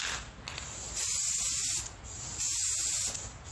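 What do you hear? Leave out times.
Aerosol spray-paint can hissing in bursts.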